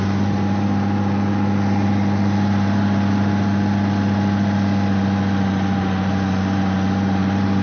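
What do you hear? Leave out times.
Massey Ferguson 399 tractor's six-cylinder diesel engine running at a steady speed as the tractor drives along, heard from the driver's seat.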